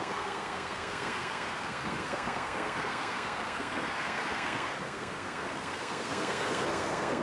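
Steady rushing noise of road traffic on a busy multi-lane city road, swelling louder as vehicles pass, most of all near the end.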